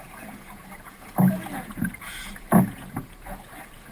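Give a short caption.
Paddle strokes of a single sprint racing kayak: the wing-paddle blades catching and pulling through the water, with splashing and water washing along the hull.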